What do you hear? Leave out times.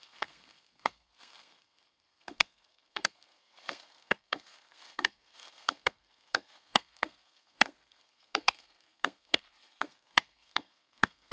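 Repeated chopping, a blade striking wood.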